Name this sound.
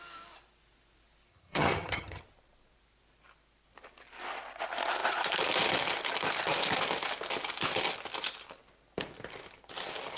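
metal tools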